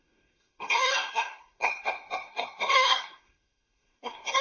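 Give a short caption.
A hen cackling.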